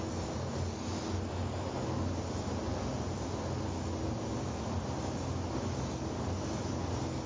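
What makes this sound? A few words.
spray gun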